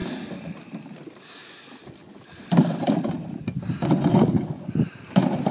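Water splashing and sloshing as people wade through shallow floodwater in waders, in irregular bursts that pick up about two and a half seconds in, with a few light knocks as duck decoys go into a small boat.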